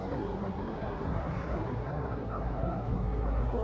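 City street traffic passing close by, with car and motor scooter engines. A low engine rumble swells near the end, under faint chatter from passers-by.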